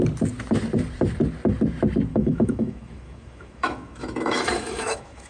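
Hand-tool work on a forklift wheel: a sharp metallic knock, then a fast run of even clicks that fades out over about three seconds. A short scraping rustle follows about three and a half seconds in.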